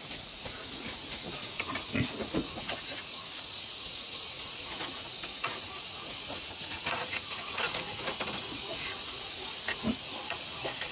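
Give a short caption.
Steady high-pitched insect chorus, with scattered light clicks and rustles as bamboo poles are lashed together with thin binding.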